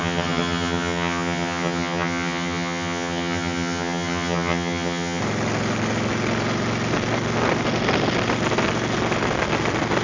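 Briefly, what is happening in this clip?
Car engine running steadily with tyre noise from an unpaved gravel road, heard from inside the cabin: a constant low hum under an even rushing noise.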